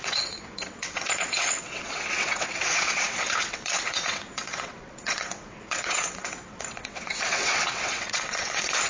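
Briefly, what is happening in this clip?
Broken terracotta clay pot shards clinking and scraping against one another and a steel plate as a hand sorts through them.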